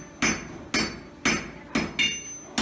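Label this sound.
hammer and anvil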